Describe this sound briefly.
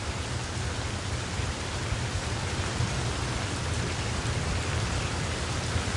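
Steady rain falling on broad leaves, a dense even hiss of countless drops, with a steady low rumble underneath.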